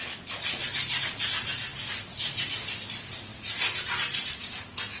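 Irregular scratchy rubbing, several short scrapes a second, from the camera shifting against the gondola window glass, over a steady low hum inside the ropeway cabin.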